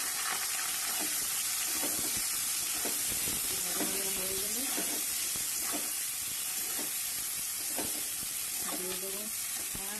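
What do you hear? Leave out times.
Sliced onions and green chillies sizzling loudly in hot oil in a metal kadai, just after being dropped in, with a metal spatula scraping against the pan as they are stirred.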